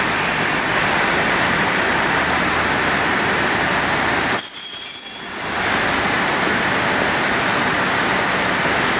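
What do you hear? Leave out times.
KiHa 40-series diesel railcars running slowly at the platform: a steady diesel engine and rail rumble, with a few brief high-pitched brake or wheel squeals.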